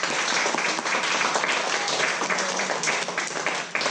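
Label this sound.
applause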